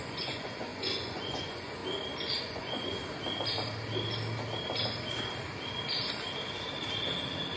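Crickets chirping: a short high chirp repeating about twice a second, with other irregular higher chirps over a faint background hiss.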